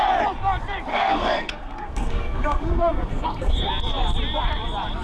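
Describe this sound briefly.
A football team huddled together, many players shouting and hyping each other up in a loud group cry.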